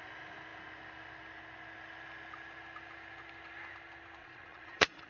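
Air rifle firing once: a single sharp crack about four and a half seconds in, over a steady background hum with one low tone. A few quick clicks follow near the end.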